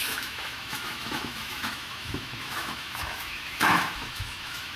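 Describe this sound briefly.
Hands opening a cardboard trading-card box and unwrapping its contents: scattered taps and clicks.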